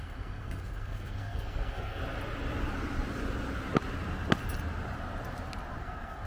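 Street traffic noise with a steady low rumble. Two sharp clicks about half a second apart come a little past the middle.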